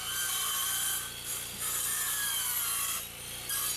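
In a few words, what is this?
power tool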